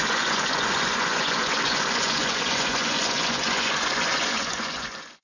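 Fish frying in hot oil in a pan on a wood-fired stove: a steady sizzle full of fine crackling, cutting off suddenly near the end.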